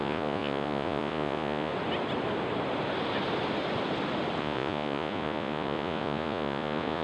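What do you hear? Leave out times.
Ocean surf breaking and washing up a flat sandy beach, a steady rush of waves.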